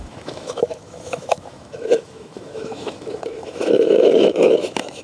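Hands scraping and crunching dry straw and soil on the ground around a buried pitfall trap, with scattered small clicks, then a louder stretch of rustling about four seconds in as a square cover is laid over the trap.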